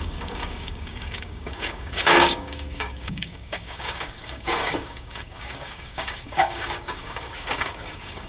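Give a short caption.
Scattered clicks and rustles of wires and sheet metal being handled.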